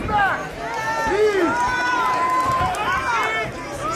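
Spectators and corner crew shouting over one another at an amateur MMA cage fight, with one long drawn-out yell about halfway through.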